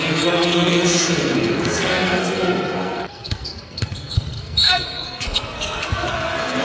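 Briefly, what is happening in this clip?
Basketball bouncing on a hardwood court during live play in a large arena, with short repeated thuds and sneaker squeaks, over voices from the stands.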